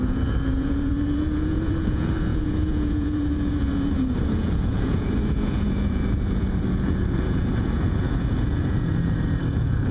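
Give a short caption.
Kawasaki Ninja 250's parallel-twin engine running under way.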